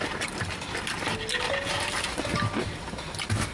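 Eating and food-handling noises: scattered small clicks and rustles of fingers picking at fried chicken and chips in a cardboard bucket, with one sharp knock just before the end, the loudest sound.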